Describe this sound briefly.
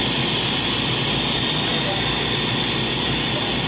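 Steady rushing hiss of air inside a hyperbaric oxygen chamber, unchanging throughout.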